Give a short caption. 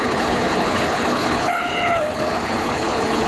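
Fire engine's diesel running as it pulls out, with five short pitched tones that dip at their onset.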